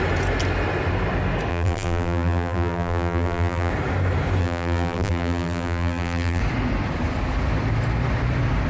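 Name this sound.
ambient noise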